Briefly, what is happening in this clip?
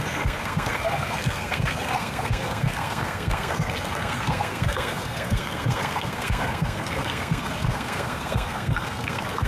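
Water flowing and gurgling.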